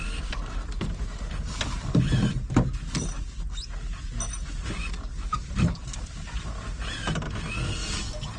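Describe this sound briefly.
Sailboat tacking: a sheet hauled in around a cockpit winch.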